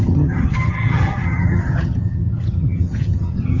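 A rooster crowing once, starting about half a second in and lasting about a second and a half, over a steady low hum.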